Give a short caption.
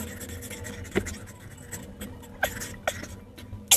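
Soft scuffs, rustles and irregular small knocks from a person doing push-ups on a floor, over a faint steady hum.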